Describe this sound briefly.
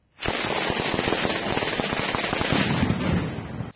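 El Gato 10-metre traca valenciana firecracker string going off, with a small charge every half metre. Near silence while the fuse burns.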